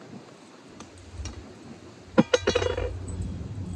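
A quick cluster of three or four sharp metallic clinks about halfway through, from a hand-held garden cultivator being handled at a wooden raised bed, over a low rumble.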